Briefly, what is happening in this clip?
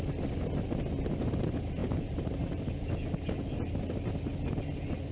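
Scottish Aviation Bulldog's Lycoming four-cylinder piston engine running at low taxi power, a loud steady drone heard from inside the cockpit.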